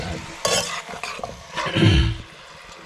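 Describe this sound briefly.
A metal spatula stirring and scraping chunks of turkey with onion and potato around a metal wok as the meat sizzles in the hot oil.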